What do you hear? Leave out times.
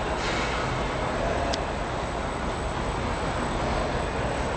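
Steady, loud rumbling ambience of a busy cattle-show hall, with a few brief clicks and knocks.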